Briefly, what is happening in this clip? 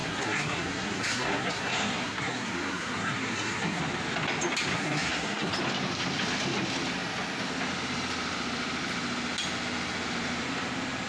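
Crawler excavator's diesel engine running steadily, with scattered clanks and knocks of steel parts as its boom and bucket are worked.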